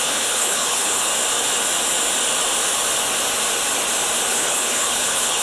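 Electric heat gun blowing steadily, a constant even hiss of hot air, shrinking heat-shrink sleeving onto a battery bus bar.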